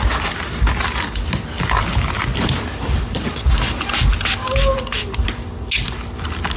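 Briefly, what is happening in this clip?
Hands kneading and pulling white glue slime with sequins on a paper plate: irregular squishing, clicking and crackling.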